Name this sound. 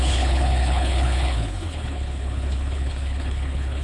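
skid steer engine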